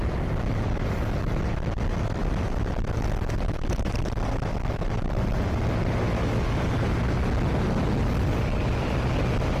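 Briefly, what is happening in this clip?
Motorcycle riding at speed: loud, steady wind rush on the microphone over the low, even drone of the running engine.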